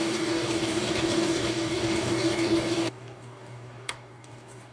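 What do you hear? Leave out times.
Craftsman/Atlas 618 metal lathe running with a steady low hum.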